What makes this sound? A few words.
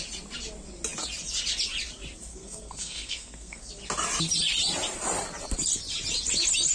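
pigeon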